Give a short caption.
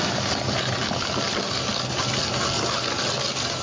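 Electric paddle mixer running steadily, its paddle churning a thick grey cement mix in a bucket, with a continuous rough churning noise and faint scattered clicks of the mix against the bucket.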